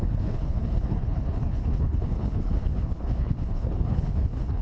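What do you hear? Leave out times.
Airflow rushing over the microphone of a hang glider's camera in flight: a loud, steady rumbling buffet, with a faint wavering whistle in it.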